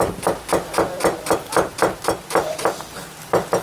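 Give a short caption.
Broad chef's knife slicing halved onions into half-rings on a wooden cutting board: quick runs of sharp knocks as the blade strikes the board.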